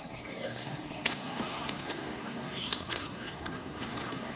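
Scattered sharp clicks and crackles of dry leaves and a plastic wrapper as monkeys move and handle them, loudest at about a second in and in a cluster near the end. Under them runs a steady high-pitched tone that stops about two seconds in.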